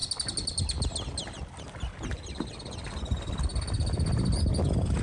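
Shrill, fast-pulsing animal calls repeating high in pitch, over a low rumble that grows louder in the second half.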